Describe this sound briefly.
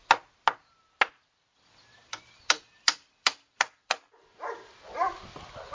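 A hammer driving nails into wooden fence boards.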